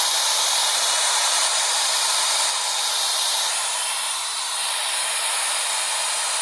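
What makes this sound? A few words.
static hiss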